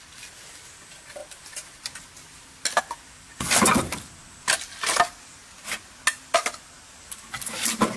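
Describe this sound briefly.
Soft scraping and slapping of wet mud being smoothed by hand over the brick oven dome.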